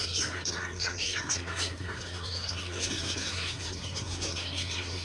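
A flock of zebra finches giving many quick, high, overlapping chirps, over a steady low hum.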